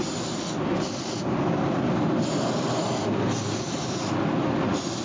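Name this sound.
aerosol spray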